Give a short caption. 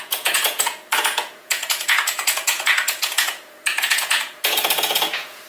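Fast typing on a Razer BlackWidow X Chroma with clicky Razer Green mechanical switches.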